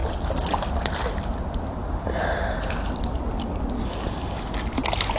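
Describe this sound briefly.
Small splashes and clicks of water as a hooked F1 carp is played on a light float rod, over a steady low rumble.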